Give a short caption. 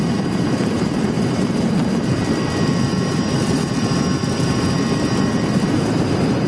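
Onboard sound of a Mini Talon RC plane in flight: its Sunnysky 2216 brushless motor driving an APC 9x6 propeller at steady cruise. A dense low rush of noise sits under a thin, steady high whine, with no change in throttle.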